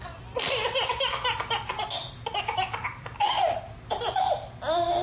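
Baby laughing, starting about half a second in, in repeated bursts of giggles.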